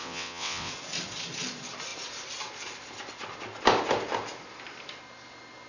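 Steel knife rubbed over Venetian plaster in quick repeated strokes, burnishing the surface to a gloss. A sudden knock about three and a half seconds in, after which the strokes die away.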